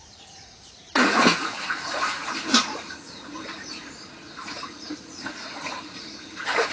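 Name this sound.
water splashing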